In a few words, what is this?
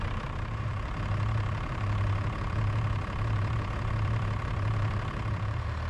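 diesel engine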